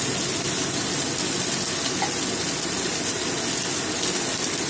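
Prawns and spice paste frying in oil in a steel wok: a steady sizzle with faint crackles.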